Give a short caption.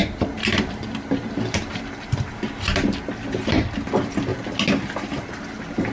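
Kitchen work with glass and metal: a glass jar clinking in a steel pot of boiling water.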